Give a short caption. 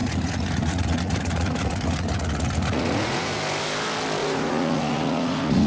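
Supercharged V8 of a mud-racing truck, open headers, running with a loud, rough rumble.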